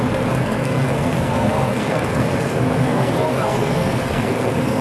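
Steady cooking noise at the stove, an even hum and hiss under faint voices.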